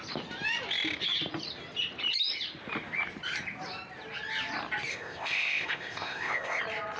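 Ringneck parakeets squawking: repeated short, sharp, high-pitched calls, with a few knocks as the wooden nest box is handled.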